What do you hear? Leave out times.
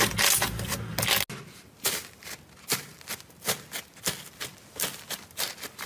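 Hands pressing, squeezing and poking slime: fast runs of sticky crackles and pops.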